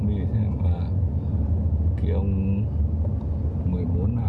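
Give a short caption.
Steady low rumble of road and tyre noise heard inside the cabin of a car driving along a highway.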